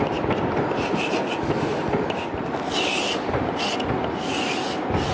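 Chalk scratching on a blackboard as an equation is written and boxed, in a series of short strokes that are busiest in the second half, over a steady background hiss.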